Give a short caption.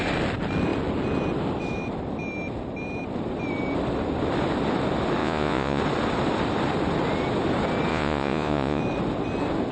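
Wind rushing over the camera microphone in paraglider flight, rising and falling in slow swells. Through it a variometer beeps in runs of short high beeps whose pitch steps and glides up and down, with short pauses between runs: the vario signalling climb in lift.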